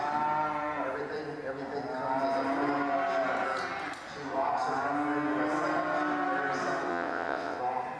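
Cattle mooing: two long calls, the second beginning about halfway through, each sliding slightly down in pitch.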